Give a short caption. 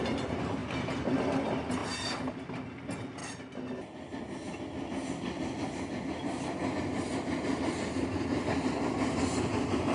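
A train running along the track.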